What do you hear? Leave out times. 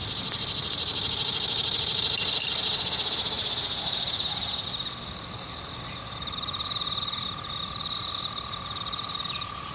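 A chorus of insects chirring steadily, several high trills overlapping at different pitches.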